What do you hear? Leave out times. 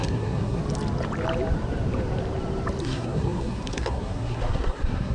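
A single-blade SUP paddle dipping and pulling through calm lake water beside the board, with small splashes and drips off the blade over a low steady rumble.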